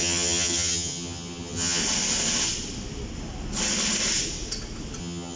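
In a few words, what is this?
hiss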